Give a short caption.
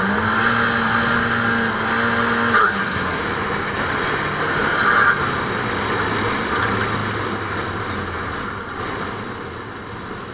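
Drift car engine revving up, held at high revs.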